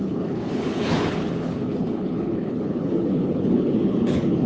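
Forge running with a steady low rushing noise while a piece of steel heats toward hardening temperature. There is a brief hiss about a second in and a few light metallic clicks from the tongs near the end.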